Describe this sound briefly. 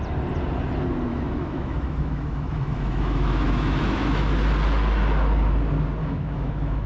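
A motor vehicle passing close by.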